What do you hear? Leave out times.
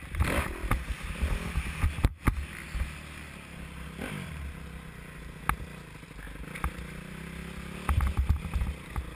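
Dirt bike engine running as the bike is ridden, heard from a helmet-mounted camera, with frequent short knocks and clatter.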